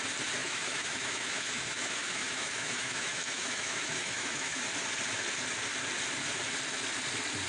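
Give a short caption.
Small waterfall pouring into a rocky pool.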